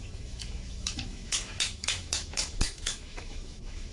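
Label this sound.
spoon on shell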